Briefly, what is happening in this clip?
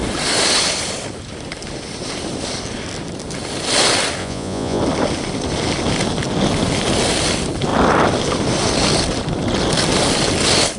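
Skis scraping and hissing over packed snow with wind rushing over the microphone during a downhill run.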